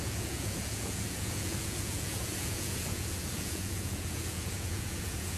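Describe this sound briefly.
A boat's engines run at speed with a steady low drone, mixed with wind buffeting the microphone and the rush of the wake.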